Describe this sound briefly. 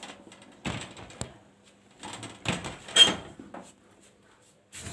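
A few scattered light knocks and clicks of things being handled, with faint room tone between them.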